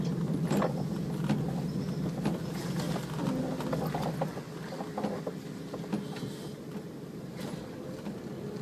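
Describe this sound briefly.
Off-road 4x4 driving over rough ground.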